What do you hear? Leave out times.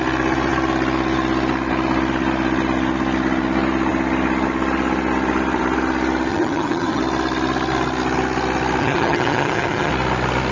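Massey Ferguson 185 tractor on tracks, its four-cylinder diesel engine running steadily under load while rotavating a flooded paddy field.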